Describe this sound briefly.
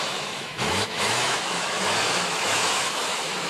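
Toyota Land Cruiser HDJ80's turbo-diesel straight-six revved again and again as the truck claws up through deep snow, over the hiss of its 40-inch mud tyres spinning and throwing snow.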